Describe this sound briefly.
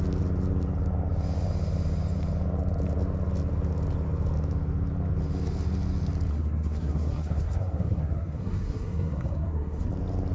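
An engine running steadily: a low, even drone that holds unchanged throughout.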